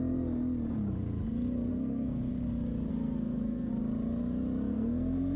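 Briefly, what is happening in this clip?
Kawasaki KFX 700 V-Force quad's V-twin engine running under load with the throttle worked on and off. The engine pitch rises and falls repeatedly, with several sharp drops and pick-ups.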